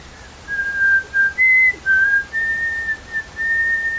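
A whistled tune: a run of single held notes, with one higher note about one and a half seconds in.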